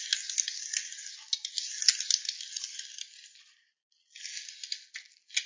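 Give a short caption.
Scissors snip the neck of a rubber balloon.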